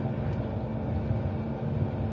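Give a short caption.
Steady running noise inside a moving passenger train: an even rumble with a steady low hum and a few faint ticks.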